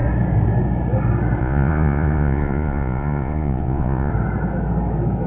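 Mini excavator's diesel engine running steadily while it digs and swings, an even low drone.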